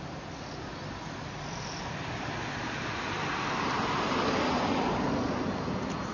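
A road vehicle passing by: its noise swells over a few seconds, peaks about two-thirds of the way through, and fades again.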